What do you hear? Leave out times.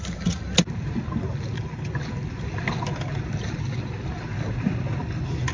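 Steady low rumble of wind and water on a small boat.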